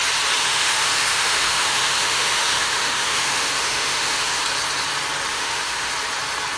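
Chicken feet sizzling in hot oil in a steel pot: a steady frying hiss that eases slightly toward the end, with a low steady hum underneath.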